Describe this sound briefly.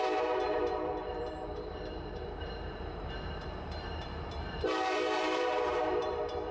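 Norfolk Southern freight locomotive's multi-chime air horn sounding for a grade crossing.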